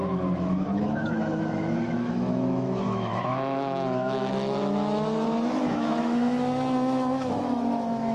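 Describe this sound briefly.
Front-wheel-drive race car engine revving hard, its pitch rising and falling repeatedly as the car is driven through a tight course, with tyres squealing at times.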